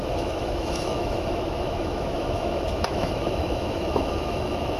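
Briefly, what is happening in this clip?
Steady running noise of a Z 20900 double-deck RER C train heard from inside, with wheel-on-rail rumble and a steady whine. Scattered sharp clicks from the track come through.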